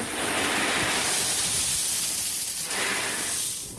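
Loose 1.5-inch river rock pouring down into a dirt hole: a loud rushing rattle of many stones that eases about three seconds in and picks up again just after.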